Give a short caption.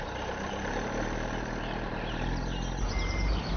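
Birds chirping over a loud engine-like vehicle sound.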